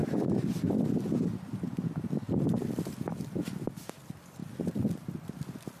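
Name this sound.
snow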